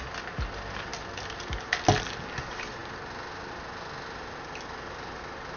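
A person drinking from a plastic cup through a straw: a few faint knocks and a short sip in the first two seconds or so, then only a quiet steady room hiss.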